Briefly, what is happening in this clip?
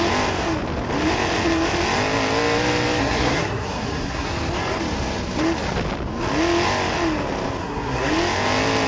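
Outlaw sprint car engine heard from inside the open cockpit at racing speed on a dirt oval, its pitch rising and falling over and over as the car accelerates and lifts through the laps, with heavy wind and road noise underneath.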